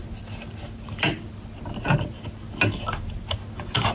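Mostly near silence, broken by about four faint, short clicks and taps as a rubber O-ring is stretched by hand over the plastic housing of a centrifugal aquarium pump.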